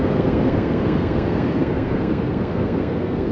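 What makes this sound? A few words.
ocean waves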